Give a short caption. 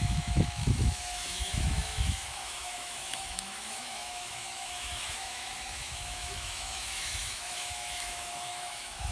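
Sheep shearing machines with overhead hanging motors running steadily, their handpieces cutting fleece, with one held whine over a hiss.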